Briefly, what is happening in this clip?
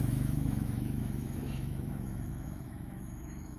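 A motor engine passing by.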